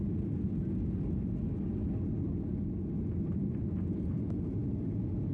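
Cabin noise of a Boeing 737-800 in its initial climb: the CFM56-7B engines and the airflow past the fuselage make a loud, steady low rumble.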